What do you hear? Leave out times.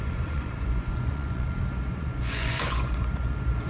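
Hamilton Microlab STAR liquid-handling robot running a pipetting transfer.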